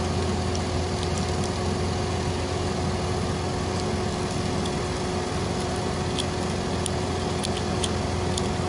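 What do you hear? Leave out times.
A car engine idling steadily.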